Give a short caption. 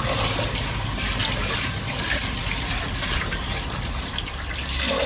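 Cloudy rice-rinsing water poured off from an aluminium pot of rice into a plastic basin, a splashing pour that comes and goes in several stretches as the rice is washed. A couple of light knocks, with a low steady hum underneath.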